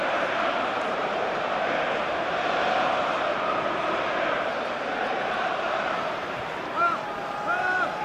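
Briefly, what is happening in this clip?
Football stadium crowd noise: many voices blended into a steady wash of sound.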